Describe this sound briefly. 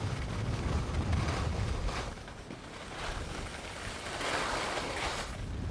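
Skis hissing and scraping over groomed, packed snow during a descent, with wind buffeting the camera microphone in low rumbling gusts. The sound swells and fades several times.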